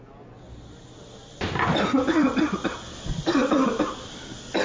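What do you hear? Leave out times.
A man coughing hard in three fits.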